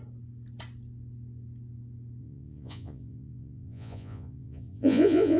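A dog whining: a loud, wavering, unbroken whine begins about four and a half seconds in, after a stretch where only a steady low hum and two faint clicks are heard.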